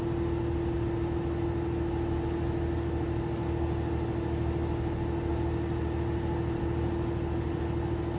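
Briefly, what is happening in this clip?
Mercedes-Benz Citaro C2 LE city bus heard from inside the cabin while under way: a steady engine and road drone with a constant whine held above it.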